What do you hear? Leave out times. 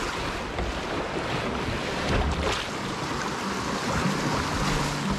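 Rushing whitewater of a fast, shallow river riffle heard close up from a kayak, with water splashing over the camera and wind buffeting the microphone.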